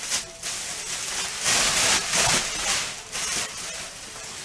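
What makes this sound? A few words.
card pack wrapper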